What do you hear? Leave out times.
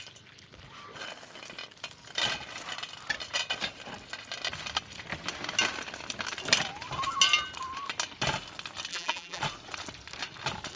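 Fish deep-frying in hot oil in a wok, a steady sizzle.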